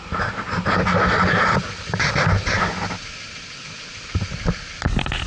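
A vehicle engine idling with indistinct noises over it. About five seconds in, the car-audio subwoofer in the full-size SUV starts playing, loud and heavy in the bass.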